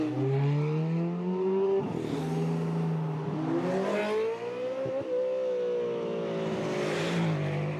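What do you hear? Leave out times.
Sports car engines accelerating away one after another. Their pitch rises in two long climbs.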